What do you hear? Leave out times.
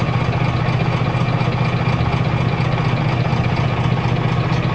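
Diesel engine of a Scania L94UB city bus, a 9-litre five-cylinder, idling steadily as heard from inside the passenger cabin.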